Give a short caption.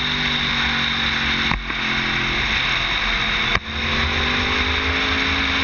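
Onboard sound of a sportbike engine at speed, its pitch climbing and dropping through shifts over a steady rush of wind.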